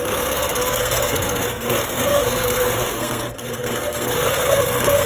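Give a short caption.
APQS Millennium longarm quilting machine stitching steadily, its needle running at a constant pace while the Quiltpath computer guidance moves the head through the pattern.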